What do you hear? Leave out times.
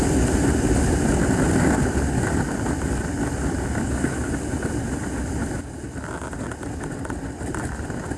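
Motorcycle engine and wind noise while riding.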